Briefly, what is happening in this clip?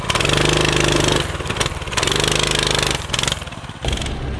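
Mini bike's small single-cylinder gas engine revving up and down again and again under throttle as it is ridden.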